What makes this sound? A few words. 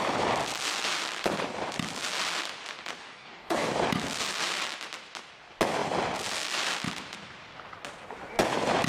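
fireworks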